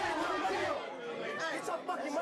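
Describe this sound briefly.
Crowd chatter: many voices talking and shouting over one another in a packed room, none standing out as clear words.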